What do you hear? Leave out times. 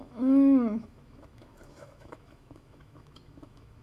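Close-up mouth sounds of chewing tough, chewy cooked conch meat: many soft, wet clicks and smacks.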